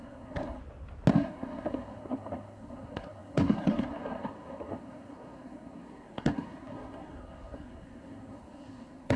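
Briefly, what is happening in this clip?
Aerial fireworks shells bursting.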